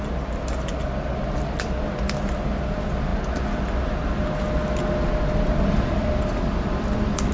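Footsteps on a muddy path strewn with broken twigs, with scattered sharp snaps and clicks of sticks underfoot over a low steady rumble on the microphone. A faint steady hum comes and goes in the background.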